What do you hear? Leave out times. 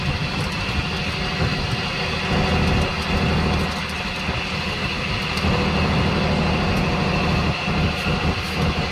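Fishing boat's engine running steadily: a loud, low, even drone.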